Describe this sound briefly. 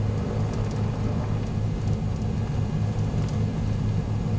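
Twin-engine Cessna's piston engines running at low taxi power: a steady, even drone heard from inside the cockpit.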